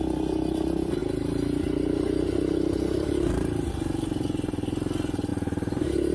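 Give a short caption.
Small ATV engine running close up under throttle, its note holding fairly steady with small rises and falls.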